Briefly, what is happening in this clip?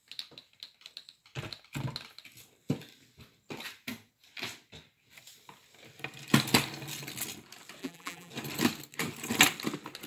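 Irregular clicks, knocks and rustling from a plastic makeup case being opened and its trays and protective film handled.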